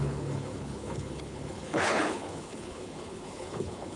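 Two sudden loud rushing noises about two seconds apart, each fading off, the first over a low steady hum.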